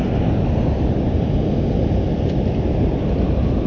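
Steady, deep rush of water pouring through a dam's open spillway gates and churning in the tailwater below.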